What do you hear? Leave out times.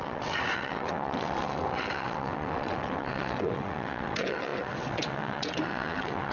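Plastic trash bags rustling and bottles and other items knocking and scraping as a hand-held reach grabber picks through a dumpster.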